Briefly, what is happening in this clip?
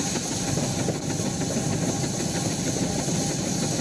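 Steam ploughing engine working under load, hauling its plough cable: a steady hiss of steam over the running of the engine.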